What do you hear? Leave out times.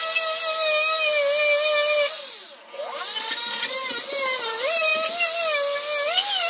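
Handheld rotary tool spinning a buffing wheel against a silver spoon's bowl, polishing it.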